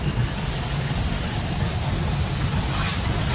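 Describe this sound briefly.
Steady high-pitched drone of forest insects, unbroken throughout, over a low rumble.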